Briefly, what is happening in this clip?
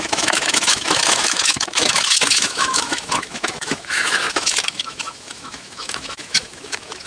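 Thin aluminium drink-can sheet being snipped with scissors, creased and handled: irregular sharp clicks and crinkling.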